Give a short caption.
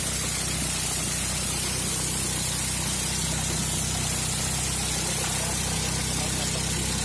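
Engine-driven corn sheller (mesin dros jagung) running steadily: a low engine drone under a loud, even hiss. The hiss is the shelling of the cobs being tipped into its hopper.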